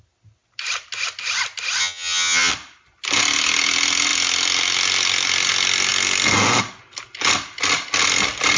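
Greenworks 24V brushless impact driver driving a 3-inch screw into a 4x4 block with no pilot hole. It starts with a few short trigger bursts, then hammers continuously for about three and a half seconds. Near the end come short repeated bursts, about two a second, as the bit starts spinning on the screw head.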